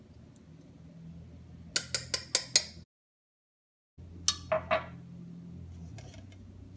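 Metal kitchenware clinking while canned mushrooms are drained through a small metal strainer: a quick run of five sharp metallic taps about one and a half seconds in. After a second of dead silence come a few ringing clinks of the strainer against the glass beneath it, and a single click near the end.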